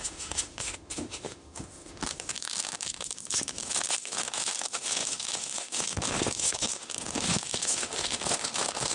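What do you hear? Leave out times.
Foil wrapper of a 2011 Select AFL Champions trading-card pack being torn open and crinkled by hand.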